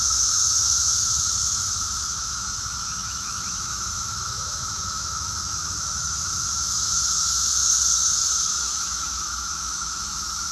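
Brood X periodical cicadas in their mating chorus at its peak: a dense, unbroken drone with a high whine over a lower steady hum, swelling slightly about half a second in and again about two-thirds through.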